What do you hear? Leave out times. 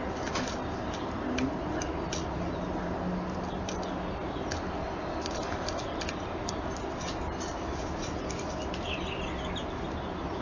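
Male zebra finch feeding newly hatched chicks in a wicker nest: scattered light clicks and rustles from the nest and a few faint high chirps, over a steady background hum.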